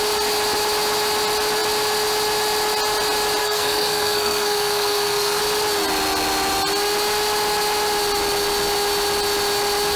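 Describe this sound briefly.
Electric motor and rotor of an MSH Mini Protos RC helicopter, heard from its onboard camera: a steady high whine with rushing noise from the rotor.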